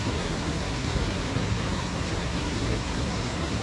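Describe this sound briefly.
Waterfall roaring: a loud, steady, dense rush of falling water.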